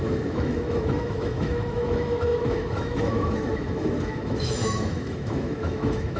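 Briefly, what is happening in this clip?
Tokyo Metro 16000 series electric train rolling slowly through depot trackwork, with a steady rumble and a continuous wheel squeal.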